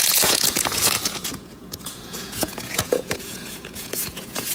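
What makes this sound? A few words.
foil wrapper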